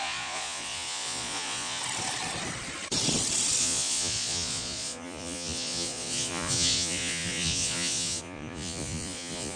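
Wood lathe spinning a wooden vase while it is sanded, first with a small power sanding disc and then with sandpaper held by hand: a steady hiss of abrasive on wood. It gets louder and brighter about three seconds in, with a few brief drops near the end.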